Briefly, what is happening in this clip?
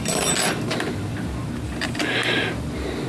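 Small metal parts and tools clicking and scraping as a typewriter mainspring's spring end and drum are handled.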